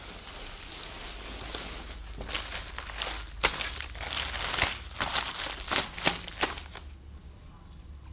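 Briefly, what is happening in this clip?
Clear plastic bags holding phone cases crinkling and rustling as they are handled and shuffled, in irregular bursts with many sharp clicks among them.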